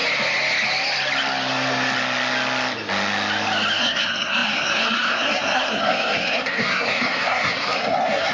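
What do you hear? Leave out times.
Car engine held at high revs while the tyres screech and skid through a spinning 'cavalo de pau' stunt manoeuvre.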